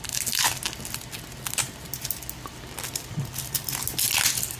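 Protective plastic wrap being picked at and peeled off a watch head, giving small crinkles and light clicks, with two brief louder rustles, one about half a second in and one a little after four seconds.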